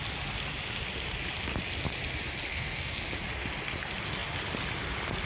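Steady rush of a flowing river, with a few sharp snaps of twigs and dry leaves underfoot.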